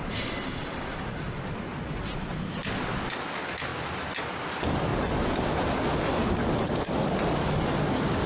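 Small metallic clicks and clinks as a small metal object is handled, a few sharp ones in the middle and a quick run of light clinks later on, over a steady low hiss.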